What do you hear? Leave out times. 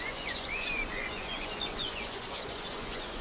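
Birds chirping faintly in short clusters over a steady outdoor hiss of ambience.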